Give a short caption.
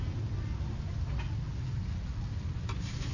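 Busy street ambience: a steady low rumble of passing traffic with voices in the background and a few sharp clicks.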